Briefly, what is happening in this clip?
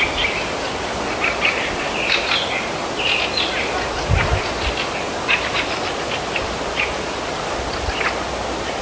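Small birds chirping and calling on and off over the open field.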